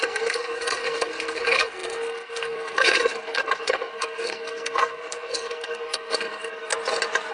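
A spoon scraping and knocking against a pot and bowl as thick flour paste is scooped out, giving irregular clicks with a cluster of louder knocks about two and a half seconds in, over a steady hum.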